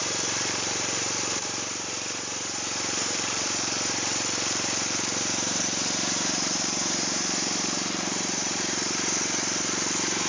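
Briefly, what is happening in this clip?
Small petrol engine of a homemade belt-driven push mower running steadily at high speed as its blade cuts tall grass.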